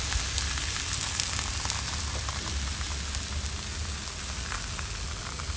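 Rye kefir pancake batter sizzling in an oiled frying pan over a gas flame as it is swirled to spread thin: a steady hiss with small crackles, slowly fading.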